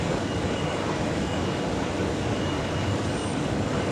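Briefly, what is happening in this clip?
Cage-type cable laying-up machine running, its rotating bobbin cage making a steady, dense mechanical noise with a faint steady whine.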